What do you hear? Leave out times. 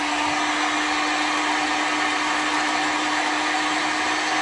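Electric heat gun switched on.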